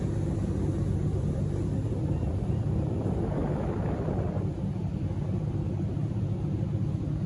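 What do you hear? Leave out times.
A fishing boat's engines running steadily underway: a constant low drone with a haze of wind and water noise over it.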